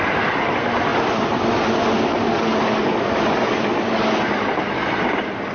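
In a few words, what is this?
train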